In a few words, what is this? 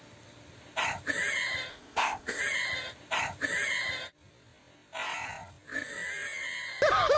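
blowing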